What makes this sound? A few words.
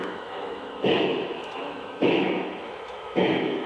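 model locomotive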